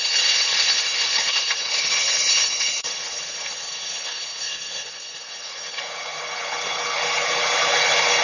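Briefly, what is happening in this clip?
A TIG welder's arc buzzing steadily as it melts aluminum in a small steel box for casting.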